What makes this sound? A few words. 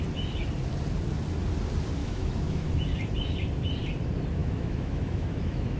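nature ambience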